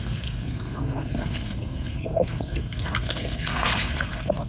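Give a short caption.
Splashing and sloshing of shallow river water as children wade through it, with distant voices.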